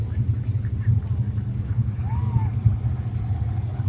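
Hobby stock race cars' engines running on a dirt oval at a distance, a steady low rumble.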